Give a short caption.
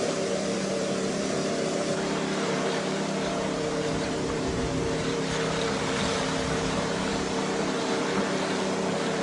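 Loud, steady rushing of a shallow woodland stream running over rocky rapids, under a low drone of held tones.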